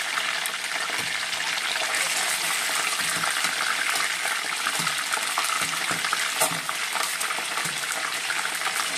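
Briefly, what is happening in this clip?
Chicken pieces frying in hot mustard oil in a deep kadai.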